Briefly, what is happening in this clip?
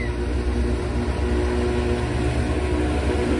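Diesel train engines running close by, with a steady engine hum under a broad rushing noise.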